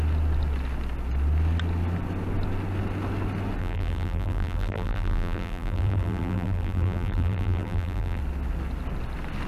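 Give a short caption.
Car driving on a snowy road: a steady low engine and road drone that shifts up and down in pitch as the speed changes, over a constant tyre hiss, with a few faint ticks.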